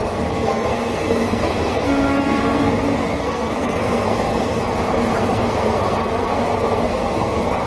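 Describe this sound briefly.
Coaches of an express train passing close at speed: a steady, loud rush of wheel and track noise.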